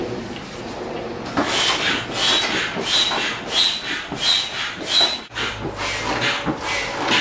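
Foot pump forcing air through a hose into an inflatable boat's side tube: a run of rhythmic hissing strokes, about one and a half a second, some with a faint whistle, starting about a second in.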